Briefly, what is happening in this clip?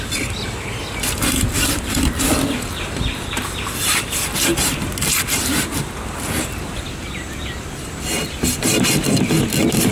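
Large curved knife cutting diagonal scoring slashes into the skin and flesh of a big descaled fish on a metal tray.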